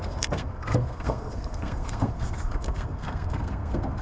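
Wind rumbling on the microphone, with a few short, sharp clicks and taps from the spinning rod and reel being handled in the boat.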